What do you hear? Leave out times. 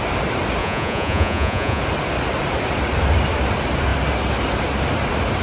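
Steady roar of road traffic on the highway bridge overhead.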